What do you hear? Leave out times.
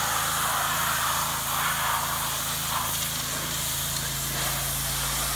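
Pressure washer engine running steadily while the wand's high-pressure spray hisses against cedar shingles.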